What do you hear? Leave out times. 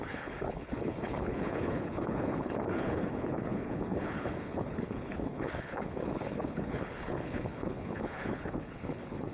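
Mountain bike riding over a rough dirt track, heard through a helmet camera: tyres on gravel and dirt, frequent knocks and rattles from the bike over bumps, with wind buffeting the microphone.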